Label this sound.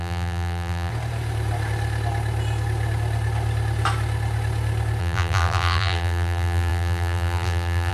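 excavator engine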